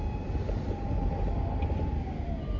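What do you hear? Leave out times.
Japanese fire vehicle's siren wailing in long cycles.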